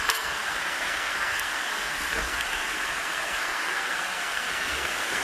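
Steady rush of flowing canyon water, an even hiss with no breaks.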